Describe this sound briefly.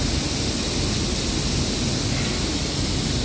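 Steady, even hiss with a low rumble underneath: constant background noise with no distinct events.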